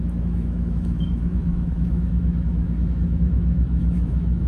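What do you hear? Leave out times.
A steady low hum, with light scuffling and clicking as two puppies wrestle on a foam play mat.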